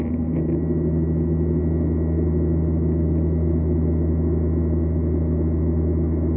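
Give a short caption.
Steady drone of an airliner's jet engines and rushing air heard inside the passenger cabin during the climb after takeoff, a deep rumble with several steady hum tones above it.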